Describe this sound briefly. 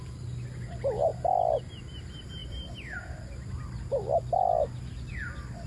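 Spotted doves cooing.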